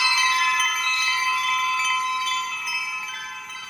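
Chime-like ringing tones at many pitches sounding together and slowly fading away.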